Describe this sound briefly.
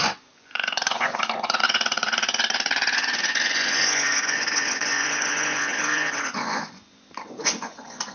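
Chihuahua growling with a crackling rattle. A brief burst and a short pause come first.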